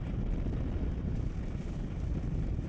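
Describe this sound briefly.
Wind rushing over an action camera's microphone in paraglider flight.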